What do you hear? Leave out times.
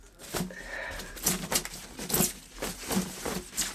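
Paper wrapping crinkling and rustling in irregular crackles as it is pulled down off a ukulele.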